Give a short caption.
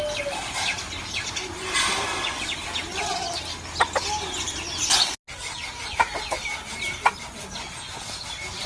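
Rooster clucking.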